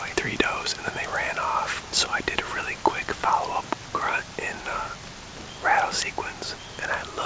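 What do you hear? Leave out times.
A man whispering close to the microphone, in short phrases with brief pauses.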